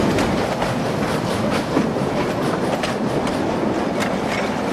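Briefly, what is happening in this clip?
Narrow-gauge railroad cars and caboose rolling past, their wheels clicking steadily over the rail joints.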